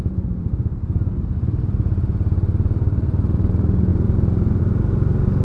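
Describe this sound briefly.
Yamaha Scorpio's 225 cc single-cylinder four-stroke engine running while under way, heard from the saddle. Its note rises and falls several times with the throttle, over a steady road rumble.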